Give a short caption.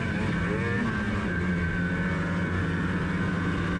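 2005 Ski-Doo Rev Renegade snowmobile's 600 HO SDI two-stroke twin running under way, its revs rising and falling several times as the throttle is worked.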